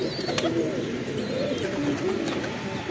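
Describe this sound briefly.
A flock of domestic pigeons cooing continuously, many birds overlapping one another into a steady low burble.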